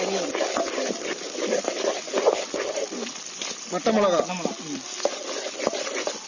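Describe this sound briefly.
Onions and dried red chillies sizzling as they fry in hot oil in a metal pot. A perforated metal spoon stirs them, scraping and clicking against the pot.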